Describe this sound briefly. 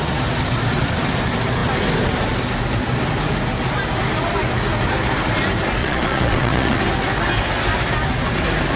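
Antique cars and a vintage fire engine running as they roll slowly past, under steady chatter from the roadside crowd.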